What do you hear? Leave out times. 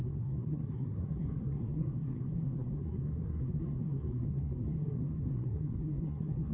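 Steady low drone of a Boeing 737-800's CFM56-7B engines and rushing air, heard inside the passenger cabin during the climb after takeoff.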